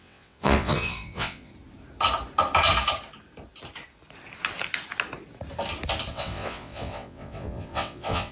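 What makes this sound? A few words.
ratchet wrench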